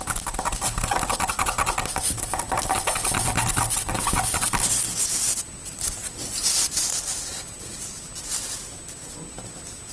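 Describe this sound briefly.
Cotton swab scrubbing over the solder joints on the copper side of a perfboard, cleaning off flux residue.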